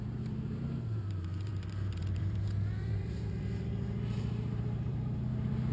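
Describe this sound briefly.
An engine running steadily and slowly growing louder.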